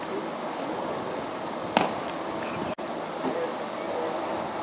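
Ballpark crowd chatter, steady and indistinct, with one sharp crack about two seconds in. The sound drops out for an instant near three seconds in.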